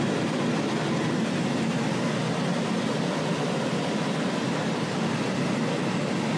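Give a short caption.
Steady airliner cockpit noise in flight, the rush of airflow and engines, with the aircraft descending on approach.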